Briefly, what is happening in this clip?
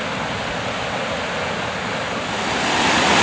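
River water rushing over rocky rapids, a steady roar of white water.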